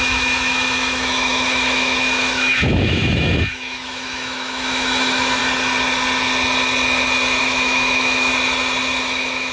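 Handheld Milwaukee electric heat gun running steadily, its fan blowing hot air to shrink heat-shrink spade connectors on the wiring. A brief louder rumble comes about two and a half seconds in, and the sound starts to fade near the end.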